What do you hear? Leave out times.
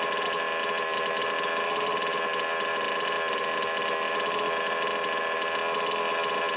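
Small two-stroke petrol engines of 1/5-scale RC off-road cars: one idling at a steady pitch.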